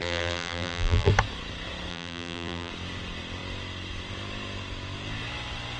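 Off-road motorcycle engine running, its revs rising and falling. A loud knock or clatter comes about a second in.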